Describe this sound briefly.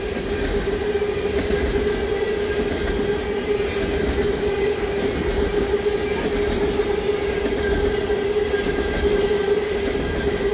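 Norfolk Southern unit train of ethanol tank cars rolling steadily past: a continuous rumble of steel wheels on rail with a steady hum and clicking wheels over rail joints.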